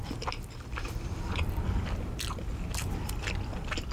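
Close-miked eating: a person biting and chewing food, with irregular short, sharp mouth clicks.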